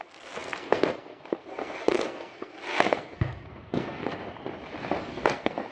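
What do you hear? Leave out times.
Many fireworks and firecrackers going off at once in all directions.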